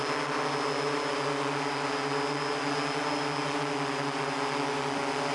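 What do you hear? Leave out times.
MikroKopter hexacopter's electric motors and propellers running in flight, heard close up from the camera on board: a steady multi-toned whine whose pitch wavers up and down, with a thin high steady tone above it.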